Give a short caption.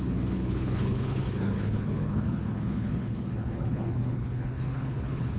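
A line of classic Chevrolet C10-type pickup trucks driving slowly past one after another, their engines running and revving, the pitch rising and falling as each truck goes by.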